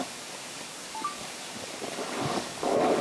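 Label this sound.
footsteps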